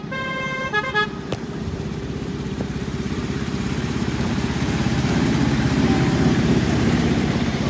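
Miniature railway locomotive's horn: a short toot, a longer one of about half a second, then two quick toots. Then the passenger train runs past on the track, its wheels rumbling on the rails and growing louder.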